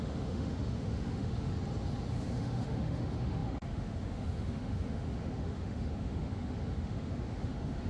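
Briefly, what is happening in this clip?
Steady low rumbling background noise.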